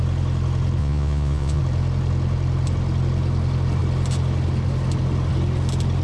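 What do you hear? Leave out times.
A Cessna's single piston engine and propeller running steadily at low taxi power, heard from inside the cabin.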